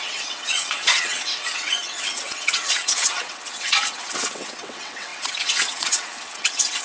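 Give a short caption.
Charcoal crackling and vegetable slices sizzling on a wire grill over a clay charcoal stove: a continuous, irregular patter of small pops and ticks, with a few sharper pops.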